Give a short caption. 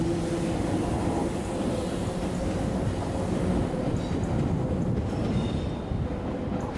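Suburban electric multiple unit (Z 6400 type) moving along the platform.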